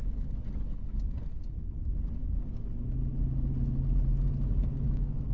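A 2011 Chevrolet Silverado 1500 pickup with a 5.3-litre V8 cruising on a highway while towing: a steady low rumble of engine and road noise. A humming drone comes in about two and a half seconds in and fades a couple of seconds later.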